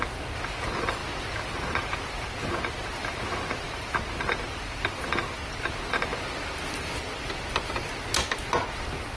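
Rebuilt Buick three-speed manual transmission worked by hand: light scattered metal clicks and ticks from the gears and shift mechanism, then two sharp metal clicks about half a second apart near the end as the shift fork and synchro sleeve are moved.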